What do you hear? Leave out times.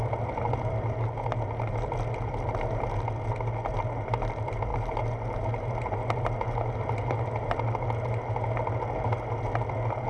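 Steady low rumble of wind and road noise picked up by a GoPro Hero 4 mounted on the handlebar of a moving bicycle, with a few faint ticks from bumps in the path.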